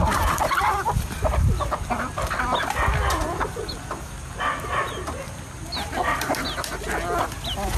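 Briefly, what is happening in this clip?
A flock of free-range chickens clucking and calling continuously as they feed.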